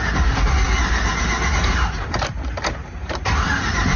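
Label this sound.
engine starter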